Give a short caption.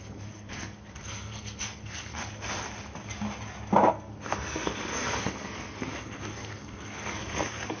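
Packaging being handled: a plastic bag crinkling and a polystyrene foam packing insert and cardboard box rustling and scraping under the hands, with scattered light knocks.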